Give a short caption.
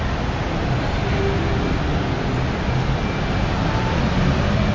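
Steady city street traffic noise: cars running past on the road as a continuous low rumble with no distinct events.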